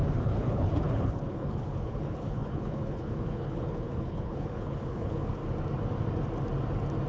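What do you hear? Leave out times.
Steady road noise heard inside a moving car: low engine hum and tyre rumble on a snow-covered highway.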